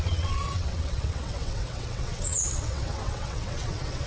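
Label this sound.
monkey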